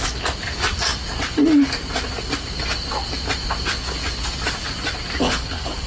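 Close-up mouth sounds of chewing fresh herb leaves dipped in sauce: soft, irregular crisp clicks and smacks, with a brief hum about one and a half seconds in.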